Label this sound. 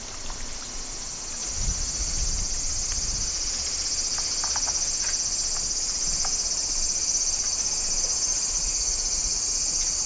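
insects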